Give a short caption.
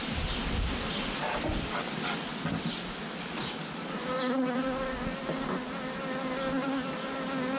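Honeybees buzzing around an open hive, a hum that swells and fades, with a few sharp knocks as the hive is worked.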